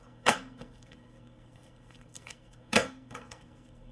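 Trading cards being handled and flipped through, with two sharp card flicks, about half a second in and again about three seconds in, and a few fainter ticks between them.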